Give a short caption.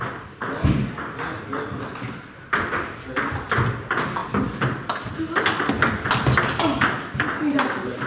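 Table tennis balls being hit in rallies: a quick run of sharp clicks of the celluloid-type ball on bats and table, broken by short pauses between points, from more than one table at once.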